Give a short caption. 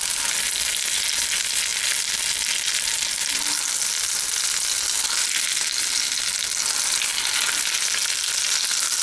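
A cheese-filled tortilla wrap frying in oil in a nonstick frying pan, sizzling and crackling steadily.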